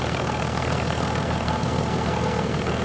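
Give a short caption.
BMW Marine D190 marine diesel engine running steadily with a rapid, even beat. The owner blames its poor running on a leaking shaft seal at the front of the injection pump, which lets air into the fuel.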